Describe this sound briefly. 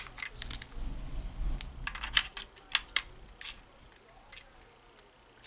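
Two AA batteries being pushed into the plastic battery compartment of an RC truck's transmitter.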